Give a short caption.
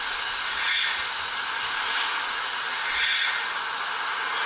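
Airbrush spraying thinned black paint.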